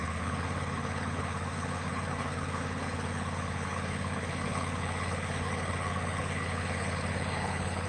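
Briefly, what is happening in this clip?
John Deere X300 lawn tractor's engine started.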